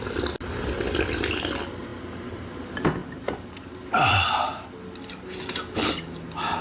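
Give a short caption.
A person eating noodle soup: chewing and slurping, with irregular clicks of chopsticks against bowls and dishes and a few louder mouth sounds.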